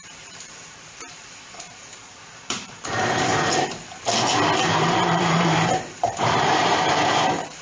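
Electric blender pureeing cooked cannellini beans with a little broth into a cream. It starts about two and a half seconds in and runs in four bursts with brief stops between them.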